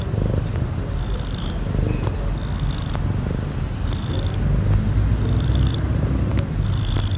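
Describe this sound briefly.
Domestic cat purring, a steady low rumble that swells and eases in an even rhythm.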